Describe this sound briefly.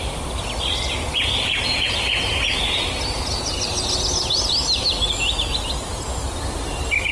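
Several songbirds singing over a steady background hiss: repeated chirps and fast high trills, one phrase after another.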